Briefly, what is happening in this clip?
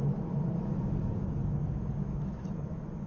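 Low rumble of road traffic on the causeway bridge overhead.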